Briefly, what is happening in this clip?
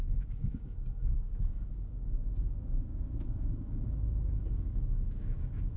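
Steady low in-cabin rumble of a 2022 Proton Iriz 1.6-litre petrol car with a CVT being driven: engine and road noise, with a few faint ticks.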